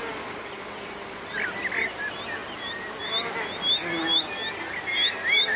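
Honeybee buzzing as it works a broom flower, over a run of short, high, rising chirps repeating about twice a second through the second half.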